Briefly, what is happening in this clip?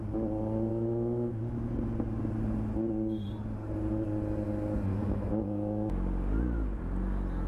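Kawasaki Z900's inline-four engine with an SC-Project aftermarket exhaust, revving up in several short rising pulls as the bike accelerates.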